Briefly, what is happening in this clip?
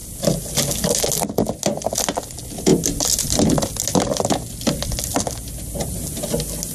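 Rusted-through sheet steel on a Volkswagen T3's lower body being pulled and broken off by gloved hands: irregular crackles, scrapes and clicks as the corroded metal and rust flakes break away.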